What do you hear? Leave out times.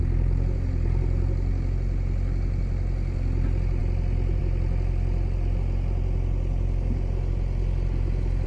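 Steady engine idling rumble, a vehicle-engine sound laid over the toy loader play, with a few faint clicks along the way.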